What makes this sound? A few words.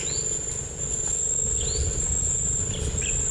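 birds and insects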